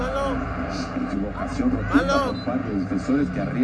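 Mostly speech: a man's voice talking continuously, most likely the Spanish-language football commentary from the match broadcast, over a steady low rumble.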